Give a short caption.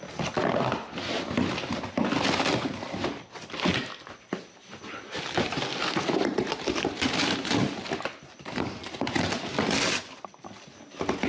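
A German shepherd tearing and clawing at a large cardboard box: cardboard ripping, crumpling and scraping in long loud runs broken by short pauses.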